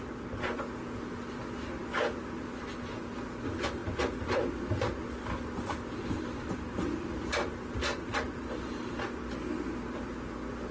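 Light handling noises as white base paint is spread over a stretched canvas with a gloved hand and a plastic spreader: a scattering of soft taps and knocks with some rubbing, over a steady low hum.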